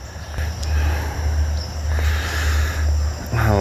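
A low, steady rumble with faint crickets chirping in the background.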